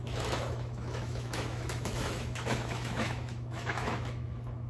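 Soft rustling and light knocks of plastic nursery pots and a bag of potting soil being handled and set out on a table, over a faint steady low hum.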